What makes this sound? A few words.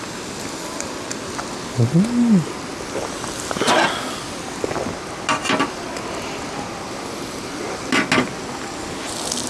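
sizzling food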